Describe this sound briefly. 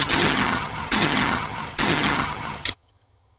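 Automatic gunfire: two short rapid bursts.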